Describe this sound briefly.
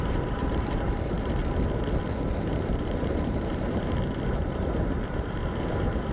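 Loud, steady rush of wind over the microphone of a handlebar-mounted camera on a road bike descending fast.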